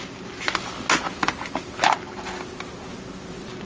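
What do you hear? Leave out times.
Rummaging in a fabric camera sling bag.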